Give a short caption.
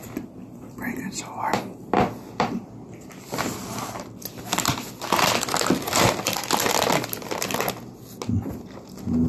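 Plastic cookie packaging being crinkled and handled in irregular bursts.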